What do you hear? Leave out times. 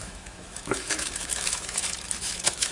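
Small plastic bag being crinkled and pulled open by hand.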